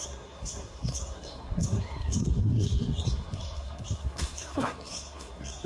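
A bird chirping repeatedly, a quick series of short high chirps about two or three a second that stops about four and a half seconds in, over a low rumble that swells in the middle.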